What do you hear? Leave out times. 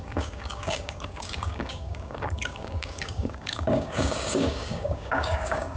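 Close-up eating sounds of two people eating mutton biryani with their fingers: irregular chewing, biting and crunching, including bites of raw onion.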